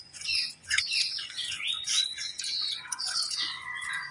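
Small birds chirping and calling, with many short, overlapping calls and quick pitch glides.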